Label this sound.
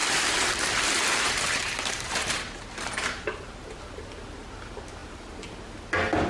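plastic bag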